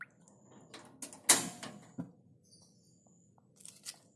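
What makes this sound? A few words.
boiling pot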